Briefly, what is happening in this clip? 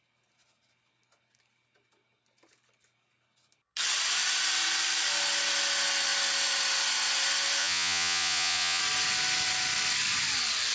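Jigsaw with its blade tilted to 45 degrees cutting a slot into plywood.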